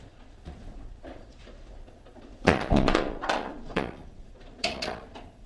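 Table football being played: sharp knocks of the ball struck by the player figures and hitting the table walls. A quick run of hits comes about two and a half seconds in, followed by single knocks about a second apart.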